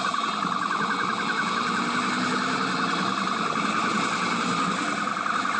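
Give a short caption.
Police siren sounding in a rapid yelp.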